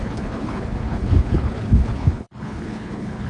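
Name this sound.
ambient hum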